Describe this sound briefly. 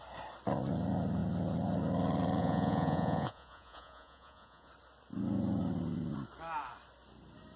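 Dog growling at its own reflection in a mirror.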